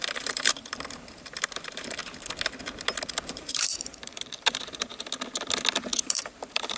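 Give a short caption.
Screwdriver turning out the four screws that hold a Ford 6000CD radio in the dashboard: scattered small clicks, scrapes and light metal rattles, with a few sharper knocks.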